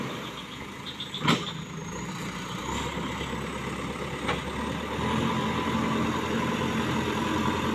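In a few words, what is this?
backhoe loader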